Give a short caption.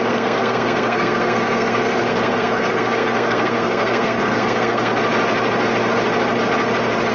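Giddings & Lewis mill running under power feed: a steady mechanical hum with several held tones.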